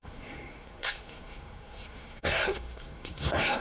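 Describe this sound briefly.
Food-prep sounds of a raw octopus being handled and cut: wet rubbing and scraping of the octopus, and a knife slicing through the tentacles onto a plastic cutting board.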